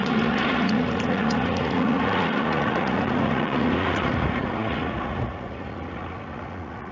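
Two Avro Lancaster bombers flying in formation, the steady drone of their Rolls-Royce Merlin V12 engines fading gradually as they fly away.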